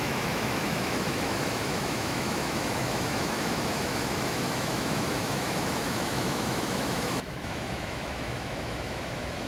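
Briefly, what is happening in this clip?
Roadside waterfall: a steady, even rush of falling water.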